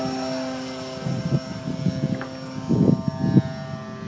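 Multiplex Fun Cub RC model plane's electric motor and propeller whining at a steady high pitch at full throttle after takeoff, fading gradually as the plane climbs away.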